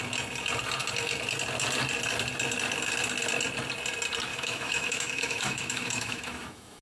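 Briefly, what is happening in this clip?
DCC-fitted Hornby Dublo model locomotive running on three-rail tinplate track: an electric motor whirring, with a fine rapid clicking from the wheels and track.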